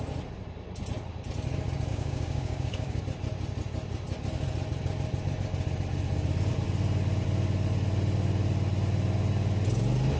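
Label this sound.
lawn mower engine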